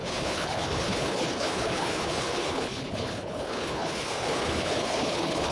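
Carrera racing truck slot car lapping the plastic track at full throttle: a steady whirring rumble of its small electric motor and wheels running in the slot. It starts suddenly just after the beginning.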